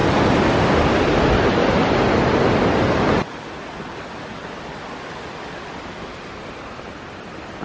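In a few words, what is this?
waterfall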